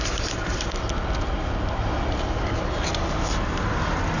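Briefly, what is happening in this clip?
Toyota Sienna's 3.5-litre V6 idling steadily, with small handling clicks and rustles.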